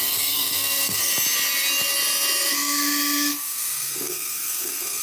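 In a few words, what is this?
power tool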